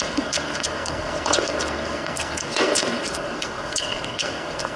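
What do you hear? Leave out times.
Tennis ball struck by rackets and bouncing on a hard court in a rally.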